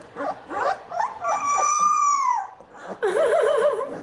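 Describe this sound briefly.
Three-week-old puppy howling: a string of short rising and falling yelps.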